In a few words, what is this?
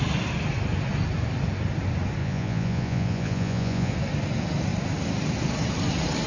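ambient noise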